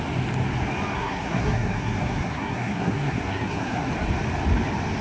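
Steady outdoor background noise: a constant rush with a faint steady hum under it and no distinct events.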